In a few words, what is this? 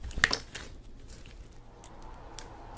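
slime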